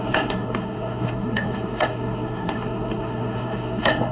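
A few separate light clicks and knocks of a serving spoon being handled against the slow cooker's crock, the clearest about a third of a second in, at about two seconds and a pair near the end, over a steady low hum.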